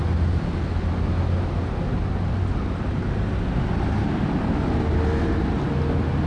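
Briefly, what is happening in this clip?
Road traffic: motor vehicle engines running steadily.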